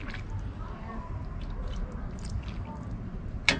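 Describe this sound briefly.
Ladle scooping soup broth and vegetables from a pot into a bowl: faint liquid slopping and small clinks.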